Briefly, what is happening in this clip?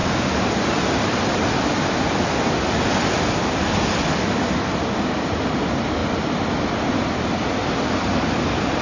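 Ocean surf breaking: a steady rush of large waves and white water.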